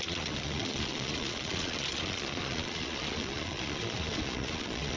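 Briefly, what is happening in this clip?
Heavy rain drumming on a moving Mahindra Scorpio's roof and windscreen, heard inside the cabin, over a steady low rumble of engine and tyres on the wet road.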